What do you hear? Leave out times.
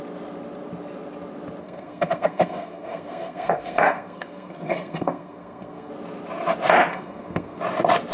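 Kitchen knife cutting peeled eddo into chunks on a wooden cutting board.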